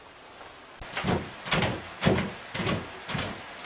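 A series of thumps, about two a second, beginning about half a second in, from a child bouncing on a rubber hopper ball on a wooden floor.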